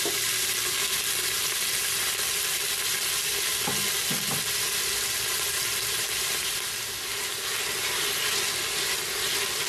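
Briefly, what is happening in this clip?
Chopped onion sizzling as it fries in hot oil in a stainless-steel pressure cooker, stirred with a spatula.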